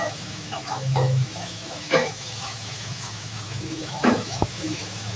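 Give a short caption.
Wooden spatula scraping and knocking against a non-stick kadai in irregular strokes.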